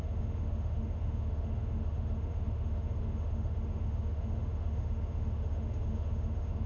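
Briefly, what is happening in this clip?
Heavy truck's diesel engine idling steadily while its air compressor charges the brake reservoirs toward cut-out pressure.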